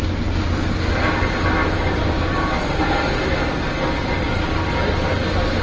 Ln., Sec., Xinyi Rd., Da’an Dist., Taipei City - next to the restaurant
Standing next to the restaurant, Road construction Sound